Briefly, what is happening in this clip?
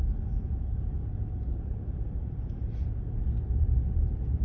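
Steady low rumble of a Jeep driving along packed beach sand, heard from inside the cabin.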